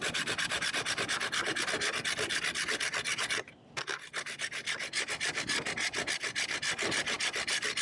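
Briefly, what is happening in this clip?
A stick of fatwood rasped fast back and forth across the stainless steel grater panel of a folding camp stove, shredding it into fine tinder.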